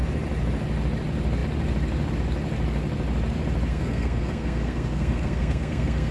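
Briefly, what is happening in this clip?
Steady low drone of a ship's diesel engine running at cruising speed, with a constant hiss over it.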